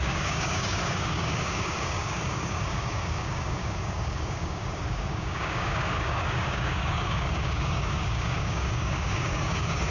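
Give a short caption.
Ocean waves breaking on a rocky shore, with wind rumbling on the microphone. The roar swells louder several times as the sets come in.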